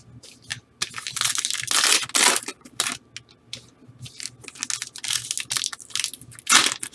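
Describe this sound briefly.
Foil wrappers of trading card packs being torn open and crinkled, in several bursts of ripping with short pauses between.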